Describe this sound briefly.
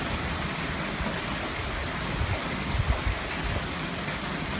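Steady rain from a squall-line thunderstorm pouring down and splashing on the porch, sidewalk and plants.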